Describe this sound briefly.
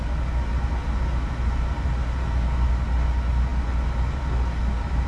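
1991 Slantfin oil boiler with a Beckett oil burner running.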